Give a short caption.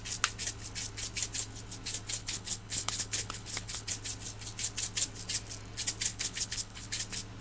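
Container of rainbow sprinkles shaken over a cake.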